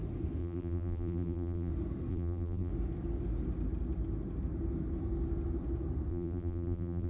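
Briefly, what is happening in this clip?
Steady low rumble of a car's engine and road noise, heard from inside the cabin while it moves slowly in heavy highway traffic.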